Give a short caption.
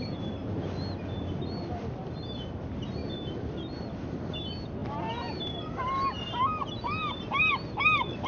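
A gull calling.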